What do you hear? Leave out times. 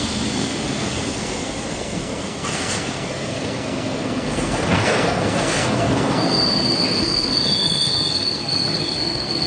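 Freight train headed by an EH200 electric locomotive, with its container wagons rolling past close by in a steady rumble of wheels on rail.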